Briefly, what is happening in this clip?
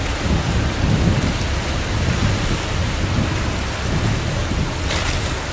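Wind gusting over the microphone, rumbling unevenly over a steady outdoor hiss.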